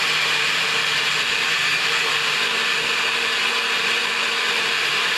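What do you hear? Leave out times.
NutriBullet 900 series blender running steadily as it blends soaked tigernuts and water into a paste.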